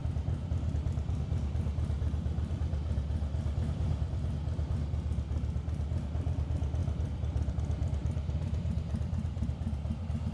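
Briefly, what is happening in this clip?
Harley-Davidson Fat Boy's V-twin engine idling steadily.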